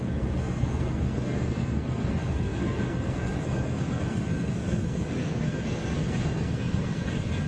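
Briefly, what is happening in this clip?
Freight train of hoppers, tank cars and boxcars rolling past close by, with a steady rumble and the clickety-clack of wheels on the rails.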